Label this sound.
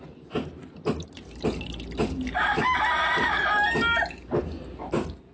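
rooster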